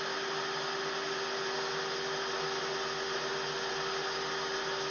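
Metal lathe running steadily while a 10 mm drill bit in the tailstock chuck is fed through an aluminium collet near the end of the hole. It makes a continuous hum with a constant tone.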